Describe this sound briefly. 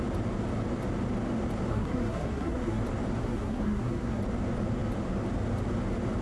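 Steady engine and road noise heard from inside a vehicle's cabin while driving on a snow-covered highway: a continuous low drone.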